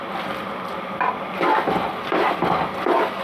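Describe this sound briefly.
Spatula stirring and scraping chicken keema in a nonstick pot, with irregular knocks of the spatula on the pot over a steady sizzle of the mince frying.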